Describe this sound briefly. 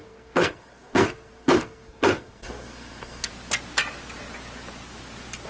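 A long-handled wooden mallet driving a wooden peg into a roof purlin.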